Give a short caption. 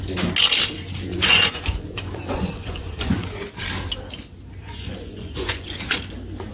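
Clear plastic clothes hangers clicking and sliding along a metal clothing rack as garments are pushed aside one by one, with fabric swishing between the clicks.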